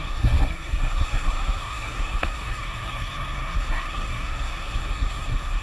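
A small engine running steadily, with a few low thumps.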